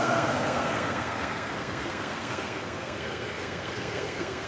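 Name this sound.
freight train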